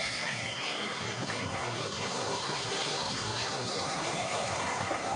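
Steady sound of a small stream running over rocks.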